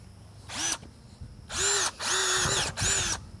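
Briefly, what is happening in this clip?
Triton cordless drill with a cobalt bit drilling steel, run in short trigger bursts.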